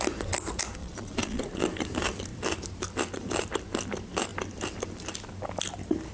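Close-miked chewing of a piece of fresh cucumber: a rapid, uneven run of crisp, juicy crunches.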